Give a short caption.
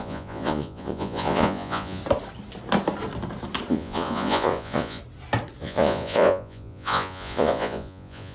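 A stiff paper shopping bag and a cardboard gift box being handled and opened: irregular rustling and scraping with a few sharp clicks and knocks.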